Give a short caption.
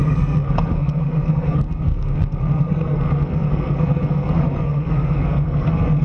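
Steady wind rush and road noise on a camera riding on a moving road bicycle, with a constant low hum and a few faint clicks from bumps in the concrete road.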